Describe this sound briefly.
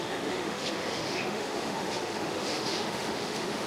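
Birds chirping and insects calling over a steady outdoor hiss, with a couple of faint clicks.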